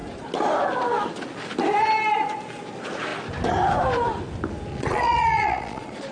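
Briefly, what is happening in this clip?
Tennis rally on a clay court.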